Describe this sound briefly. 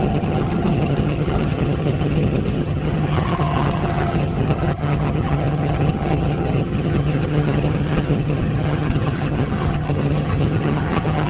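Open-cockpit Locost race car's engine running at moderate revs, heard on board with wind and road noise. The pitch rises and falls gently with the throttle, with no hard revving.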